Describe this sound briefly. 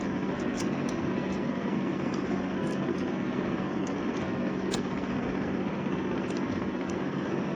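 Steady background hum and hiss with a low, even tone, like a fan or motor running.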